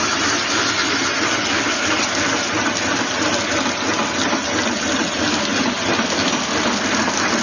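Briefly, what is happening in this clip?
Automatic play dough extruding and flow-wrap packing machine running.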